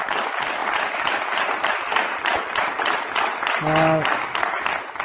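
Studio audience applauding steadily, a dense crackle of many hands clapping. A man's voice cuts in briefly about three and a half seconds in, and speech resumes near the end.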